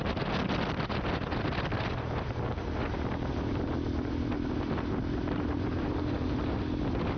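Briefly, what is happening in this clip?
KTM motorcycle engine running at road speed, with heavy wind noise on the microphone.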